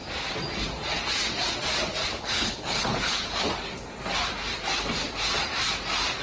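A cloth wiped over a black leather sofa in quick repeated rubbing strokes, about three a second.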